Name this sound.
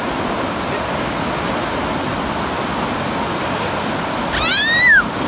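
dog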